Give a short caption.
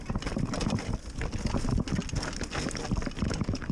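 Mountain bike descending a rough downhill trail: a steady clatter of knocks and rattles from the bike over rocks and roots, with tyre and trail rumble underneath.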